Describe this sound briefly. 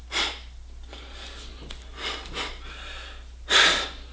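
A man's forceful breaths, about five sharp, noisy exhales and inhales, as he strains into bodybuilding poses.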